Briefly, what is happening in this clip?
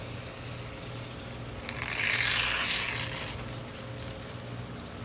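A click.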